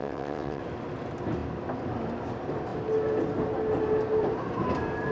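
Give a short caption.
Electric train's traction motors whining as it pulls away, heard from inside the driver's cab.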